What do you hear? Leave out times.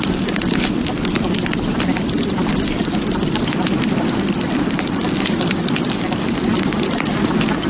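A steady low noisy hum scattered with irregular sharp crackles and pops.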